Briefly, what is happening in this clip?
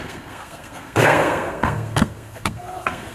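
Padel rally.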